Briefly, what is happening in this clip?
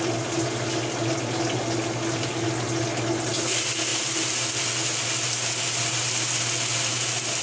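Old top-load washing machine running empty with a steady motor hum.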